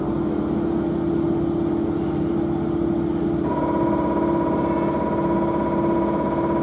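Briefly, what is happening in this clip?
SBB Re 460 electric locomotive standing, its on-board equipment giving a steady hum.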